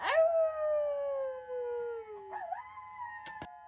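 A long howl that rises sharply, then slides slowly down in pitch for about two seconds, followed by a short wavering call and two sharp clicks near the end.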